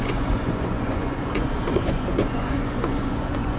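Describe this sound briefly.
Scattered light metallic clicks and ticks, about six in all at uneven intervals, as the shaft and parts of a 1917 Monroe Model F calculator's keyboard mechanism are worked loose by hand. A faint steady hum runs underneath.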